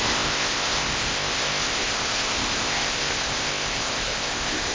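Steady hiss of water spraying from a hose onto an elephant during a wash.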